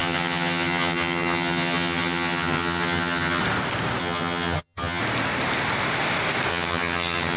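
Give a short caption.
Heavy rain falling steadily on a wet street, an even hiss.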